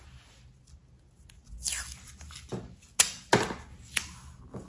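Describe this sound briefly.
Paper masking tape being torn and pressed onto a drawing board, with scattered sharp taps and clicks of hands and tape against the board.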